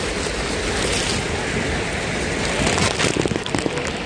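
Wind buffeting a phone's microphone, a steady rushing rumble, with a few short handling knocks about three seconds in as the phone is moved.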